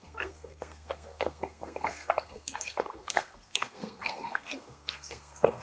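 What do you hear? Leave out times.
Close-miked eating of squid ink spaghetti: wet chewing and mouth clicks all through.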